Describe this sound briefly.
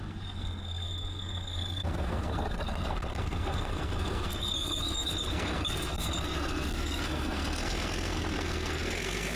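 Leopard 1 main battle tanks' 10-cylinder, 37.4-litre, 830 hp diesel engines running loud as the tanks drive past.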